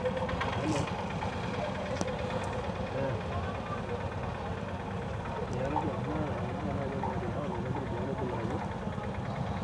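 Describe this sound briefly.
Vehicle engine idling steadily, heard from inside the vehicle's cabin, with voices talking over it.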